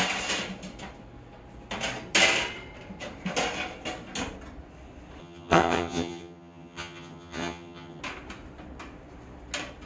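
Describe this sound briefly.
Kitchenware clattering: dishes, pans and utensils knocking together.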